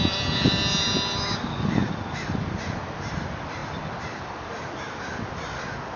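A Go-Ped scooter's small engine whines high and fades away about one and a half seconds in as it moves off. After that, faint short calls repeat over steady outdoor background noise.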